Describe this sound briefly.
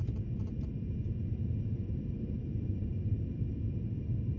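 Steady low rumble of the Antonov An-225 Mriya's turbofan engines at taxi power, heard from inside the flight deck.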